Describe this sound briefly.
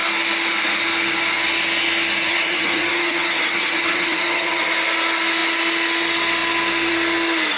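AEG HX6-30STM cordless handheld vacuum cleaner running steadily with a constant whine and suction hiss as its nozzle works over a doormat.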